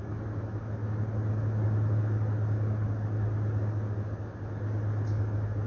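Steady low hum over a dull rushing noise, with no clear sound of the pencil on paper.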